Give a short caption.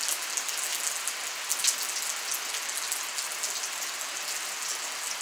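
Light rain falling on asphalt pavement and puddles: a steady hiss with scattered sharp drop ticks.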